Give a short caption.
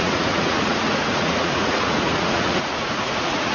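Waterfall rushing close by, a steady hiss of falling water.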